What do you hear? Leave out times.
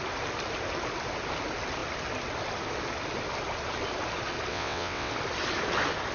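Steady rush of flowing creek water.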